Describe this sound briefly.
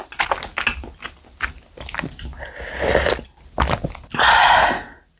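A person eating hot rice cake and dumpling soup close to the microphone: several short slurps off a spoon, with chewing and small mouth clicks between.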